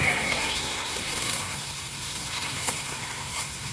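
Gasoline-diluted engine oil pouring in a steady stream from the crankcase drain hole of a Honda Valkyrie and splashing into a drain pan. The oil is thin with fuel, which the owner puts down probably to busted piston rings.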